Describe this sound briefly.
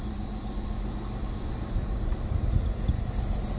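Wind buffeting the microphone in uneven low gusts, with a faint high chirring of insects from the surrounding field.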